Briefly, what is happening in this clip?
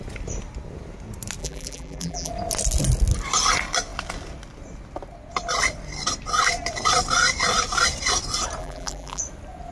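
A metal spoon scraping and clinking against an aluminium kadai as it is stirred, in two spells of quick repeated strokes.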